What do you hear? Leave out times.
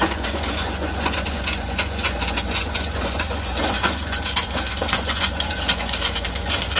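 Kubota B1211 compact tractor's diesel engine running steadily under load while its rear-mounted rotary tiller churns through grassy soil, with constant sharp clicks and rattles from soil and stones striking the tiller.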